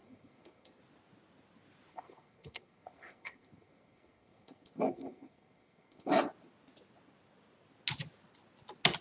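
Computer mouse clicks, scattered and sparse. Near the end comes a short Windows alert chime, sounding as a Revit warning about identical instances appears.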